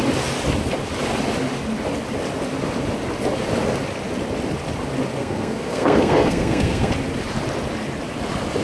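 Water rushing and splashing along the hull of a sailboat under sail, with wind buffeting the microphone. There is a sudden louder surge of water about five and a half seconds in.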